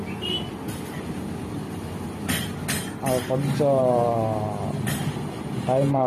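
A few sharp metal clinks, two close together about two and a half seconds in and another near the end, from steel parts being struck or handled over steady workshop noise. A man's voice calls out between them.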